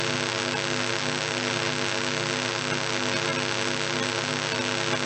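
Steady electrical mains hum with a layer of hiss from the open public-address system, with no other sound over it.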